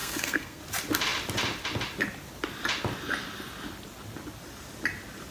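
A person chewing a mouthful of a bread sandwich with grilled zucchini, with irregular wet mouth clicks and smacks. They come thickly through the first half and thin out after about three and a half seconds.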